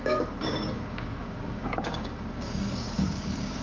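Kitchen clatter: metal utensils or dishes knocking together near the start and again around two seconds in, then a kitchen tap turned on and water running from about two and a half seconds in. A steady hum from the range hood fan runs underneath.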